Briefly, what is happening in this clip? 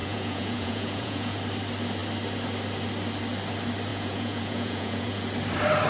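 Steady loud hiss of workshop noise over a low hum.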